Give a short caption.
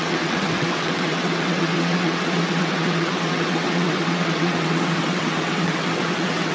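Electric fan running steadily: a constant low hum over an even rush of air.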